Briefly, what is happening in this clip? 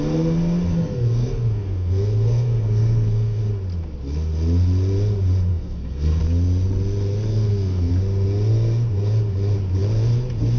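Chevy S10 pickup's engine heard from inside the cab, revving up and down over and over as the truck is slid around on snow.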